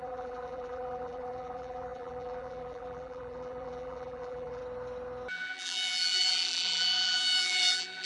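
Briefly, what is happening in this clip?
Six-inch jointer running, its cutterhead planing a long rough-cut larch timber in two passes.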